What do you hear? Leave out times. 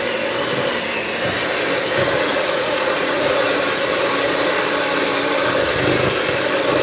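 Electric hand mixer running steadily, its beaters whipping cream cheese in a stainless steel bowl.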